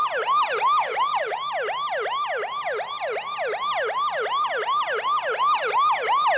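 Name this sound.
siren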